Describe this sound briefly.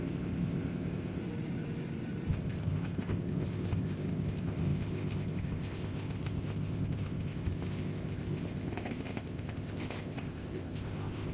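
Cabin noise of a Boeing 737 airliner on final approach: a steady low rumble of engines and airflow with faint steady tones.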